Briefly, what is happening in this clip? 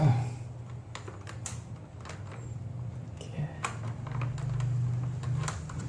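Light, irregular clicks and taps of hand work on a consumer unit's breakers and wiring.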